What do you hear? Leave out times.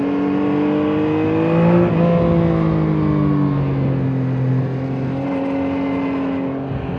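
Yamaha MT-09 SP's three-cylinder engine through its stock exhaust, heard from the rider's seat while riding.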